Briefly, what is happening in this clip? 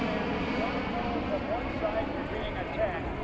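A-10 Thunderbolt II's twin TF34 turbofan engines on a low pass.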